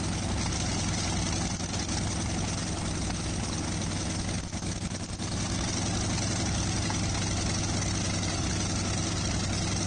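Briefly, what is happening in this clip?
Shvetsov ASh-62 nine-cylinder radial aircraft engine running loud on a test stand after a cold start.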